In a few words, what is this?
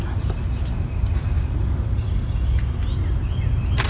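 camera shutter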